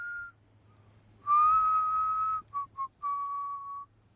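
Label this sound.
whistling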